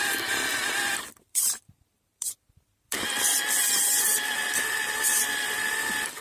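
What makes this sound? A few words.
RC tractor motor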